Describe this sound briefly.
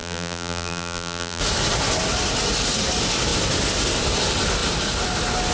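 Open passenger car of a narrow-gauge steam train running along the track: the steady, even noise of the moving train and its wheels on the rails.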